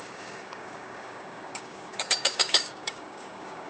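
Wire whisk stirring dry flour blend in a metal bowl, with a quick run of about half a dozen light clinks of the tines against the bowl about two seconds in, over a faint steady hiss.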